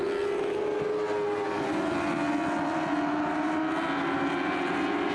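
Several race car engines running on track at speed, their pitch dipping a little about one and a half seconds in.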